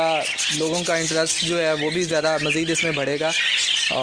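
A man talking over the constant high chattering and chirping of many small caged parrots.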